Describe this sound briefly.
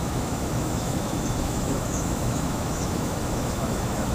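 Steady outdoor background noise, mostly a low rumble.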